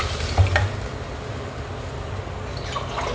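Wooden spatula stirring chicken pieces in freshly added water in a stainless steel pot, with sharp knocks against the pot about half a second in, over faint liquid sloshing.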